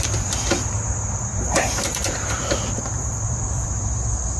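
A ratchet wrench clicking in a few short strokes as a grille guard bracket bolt is tightened, mostly in a quick cluster about one and a half seconds in. A steady high-pitched whine runs underneath throughout.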